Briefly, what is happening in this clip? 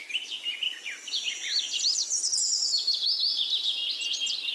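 Songbirds singing.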